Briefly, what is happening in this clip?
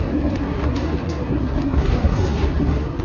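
Interior ride noise of a moving Scania/Higer Fencer F1 battery-electric bus: continuous low road rumble with a steady hum.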